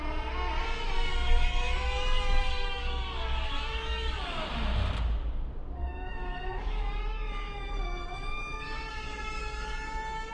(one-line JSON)
{"title": "Krügerstraße, Mannheim, Deutschland - Favourite door A 2", "date": "2021-07-30 14:10:00", "description": "Same door as A1 but recorded with a Sound Devices 702 field recorder and a modified Crown - SASS setup incorporating two Sennheiser mkh 20 microphones.", "latitude": "49.45", "longitude": "8.52", "altitude": "94", "timezone": "Europe/Berlin"}